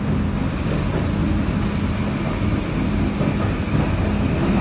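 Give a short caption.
Keihan Electric Railway commuter train running on the line, heard from inside the passenger car.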